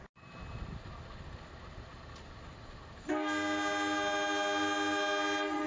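A low rumble, then the air horn of KAI CC 201 diesel-electric locomotive CC 201 83 22 sounds one long blast of several tones together, starting suddenly about three seconds in and lasting about two and a half seconds. This is the Semboyan 35 horn signal.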